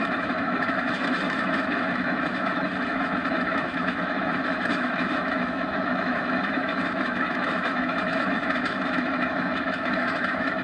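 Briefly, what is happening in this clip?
Steady rushing noise of a downhill kart running fast on asphalt: wind and rolling wheels, unchanging in level throughout.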